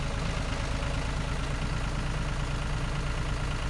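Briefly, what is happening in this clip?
John Deere tractor engine idling steadily.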